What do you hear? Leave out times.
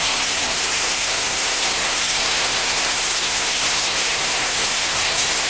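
Hyundai car engine idling steadily under an even whooshing noise with a thin high whine held throughout, the engine left running to purge trapped air from the cooling system through a bottle on the radiator neck.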